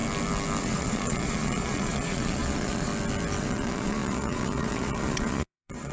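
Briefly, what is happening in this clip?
Steady hum and hiss of an ultrasonic system running in a water-filled plastic tank.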